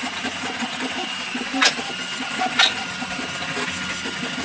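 Two short, sharp clicks about a second apart, from a soldering iron and hands working on a 3D-printed plastic model fuselage, over a steady low hum.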